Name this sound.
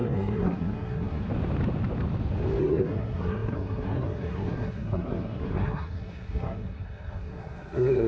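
scooter engine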